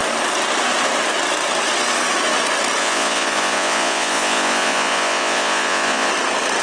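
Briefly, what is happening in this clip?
Gasoline two-stage snowblower running steadily under load as it clears snow, its engine and auger working continuously.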